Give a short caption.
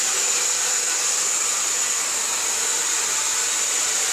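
Robot vacuum cleaner running as it travels across a wooden floor, a steady whirring with a strong high hiss.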